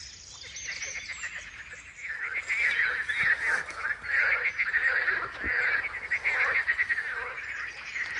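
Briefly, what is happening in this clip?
Chorus of frogs calling in short, rapidly pulsed trills, one after another.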